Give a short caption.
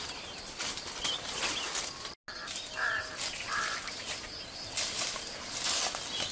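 Dry-forest ambience: a steady high-pitched insect drone, scattered bird calls, and footsteps crunching and rustling in dry leaf litter, with a few sharp twig snaps.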